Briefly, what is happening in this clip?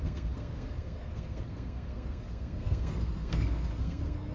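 Scania K280CB bus with its Scania DC09 five-cylinder diesel engine under way.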